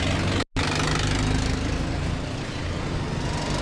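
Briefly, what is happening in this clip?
Street traffic, with a vehicle engine running close by and a loud steady rumble.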